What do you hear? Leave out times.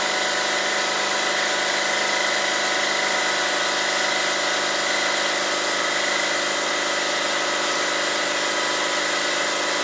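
A machine motor running steadily at an even level, with a constant high whine over a dense drone, from the benchtop plastic injection-molding setup during an injection run.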